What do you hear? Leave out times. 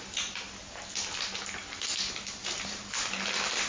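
Repeated short sniffs at an open plastic packet of dried salted fish snacks held up to the nose, with faint rustling of the packet.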